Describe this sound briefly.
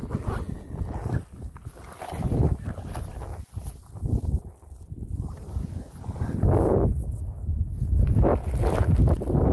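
Wind rumbling on a phone microphone with handling and rustling noise, uneven and gusty.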